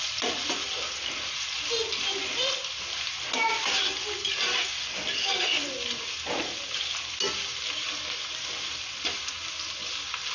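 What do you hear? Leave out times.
Chopped onion and spice pastes sizzling in hot oil in a nonstick wok as they are stirred together, with a metal spatula scraping and clicking against the pan at irregular intervals.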